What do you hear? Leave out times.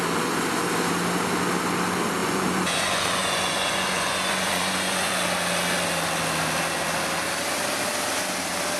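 Kubota M6040SU tractor's four-cylinder diesel engine running steadily under load while its rear rotary tiller churns through deep, wet mud.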